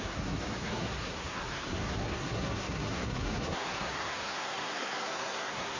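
Wind buffeting the microphone with low gusty rumble for the first three to four seconds, then a steady, even hiss of wind through trees and tall grass.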